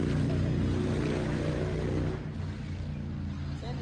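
Steady low drone of a motor vehicle's engine, easing off a little past halfway.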